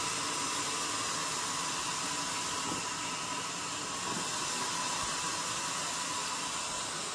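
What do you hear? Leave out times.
Band sawmill running steadily, a continuous whirring hiss with a faint steady tone.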